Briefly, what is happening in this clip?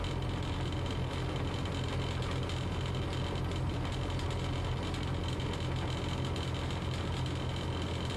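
Scania CN270UB city bus's engine running and its road noise heard from inside the cabin as the bus drives on at a steady pace, a constant low hum.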